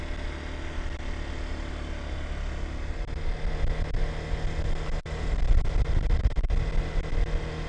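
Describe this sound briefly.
Small motor scooter's engine running steadily at low road speed.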